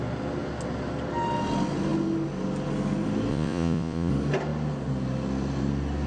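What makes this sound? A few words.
machinery engine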